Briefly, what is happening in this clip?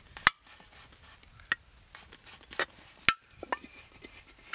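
Thin sheet-metal lid of an empty tin can being pierced and worked into a hole about a centimetre wide: irregular metallic clicks, scrapes and clinks, with a few sharp knocks.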